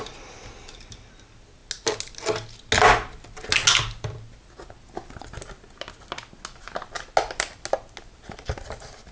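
Clear plastic packing tape crinkling and rasping as it is pulled from the roll and pressed onto a foam board, with two louder rasps about two and a half and three and a half seconds in amid small crinkles and taps.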